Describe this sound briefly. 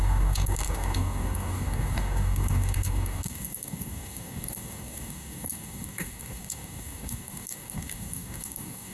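Wood fire of burning logs crackling quietly, with scattered small pops and ticks.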